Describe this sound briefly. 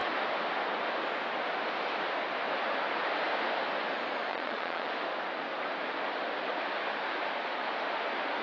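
Ocean surf washing around coastal rocks: a steady rushing wash that swells and eases slowly.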